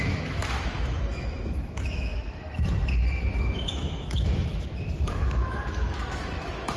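Badminton rally on an indoor court: sharp racket hits on the shuttlecock, short shoe squeaks on the court floor, and heavy footfall thuds, loudest a little past the middle.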